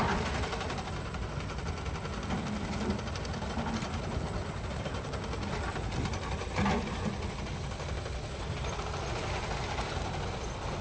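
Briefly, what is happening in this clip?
Heavy diesel engines of a Hyundai 220LC excavator and a dump truck running steadily under load. Several sharp clatters of broken rock are heard as the excavator bucket digs and loads.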